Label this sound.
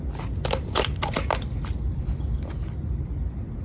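airsoft rifle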